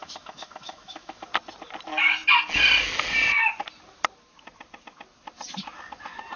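A loud bird call lasting about a second and a half, starting a little over one and a half seconds in, over a steady patter of quick faint clicks.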